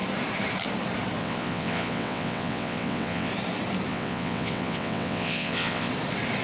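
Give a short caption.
A steady high-pitched trill runs in the background throughout.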